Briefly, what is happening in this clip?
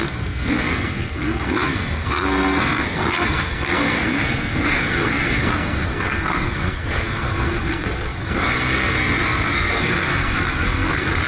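Honda CRF450 single-cylinder four-stroke motocross engine running at idle and blipped up and down, with several other motocross bikes idling and revving around it.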